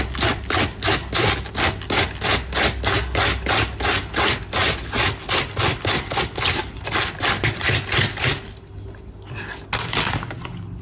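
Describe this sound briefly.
Cabbage being shredded against a handheld cabbage peeler over a wooden cutting board.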